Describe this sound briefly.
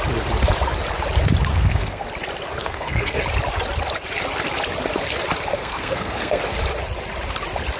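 Water trickling and splashing around a woven bamboo basket full of live fish at the water's surface.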